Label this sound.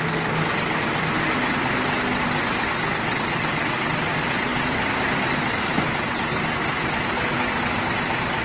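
truck engine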